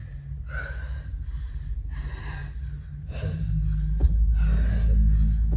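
Heavy, quick panting and gasping of a woman working hard through kettlebell deadlifts in a high-intensity workout. A low rumble grows louder partway through, with a couple of sharp knocks.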